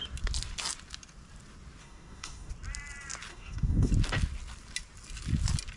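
Handling noise from a chest-mounted action camera being adjusted: scattered sharp clicks, rubbing and low bumps against the microphone. A single short bird call sounds about two and a half seconds in.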